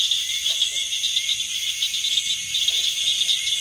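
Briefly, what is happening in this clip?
Steady chorus of insects, likely crickets, chirping in a fast high-pitched pulse, with a few faint lower calls now and then.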